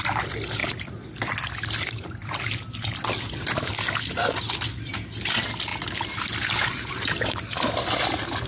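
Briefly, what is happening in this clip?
Hands splashing and sloshing in shallow muddy water, with many short splashes and trickles as the mud is groped through.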